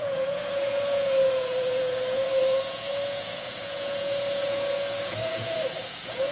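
Electric winch motor on an off-road 4x4 whining steadily under load as it hauls the vehicle on its steel cable. Near the end the whine cuts out briefly and comes back a little higher in pitch.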